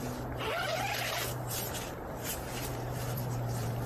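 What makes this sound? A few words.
zipper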